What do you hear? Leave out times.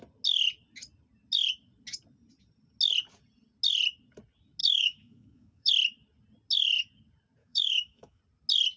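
Carolina wren calls at the nest.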